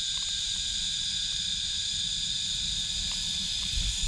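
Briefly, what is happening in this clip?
Zipline trolley pulleys running along the steel cable in a steady high whine, with wind rumbling on the microphone.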